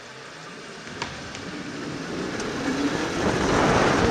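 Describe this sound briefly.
Electric go-kart pulling away and lapping a track, heard from the driver's helmet: a steady motor whine under a loud rushing noise.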